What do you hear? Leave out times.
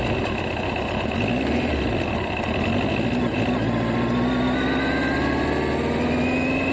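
Yamaha Diversion motorcycle's air-cooled inline-four engine pulling through the gears on the road.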